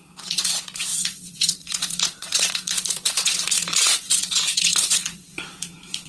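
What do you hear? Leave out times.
Crinkling and tearing of wrappers as makeup brushes are unwrapped by hand: irregular rustles.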